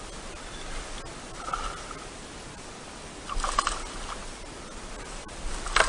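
A hooked peacock bass thrashing and splashing at the water surface beside the kayak, with two sharp splashes about three and a half and five and a half seconds in and a smaller one about one and a half seconds in.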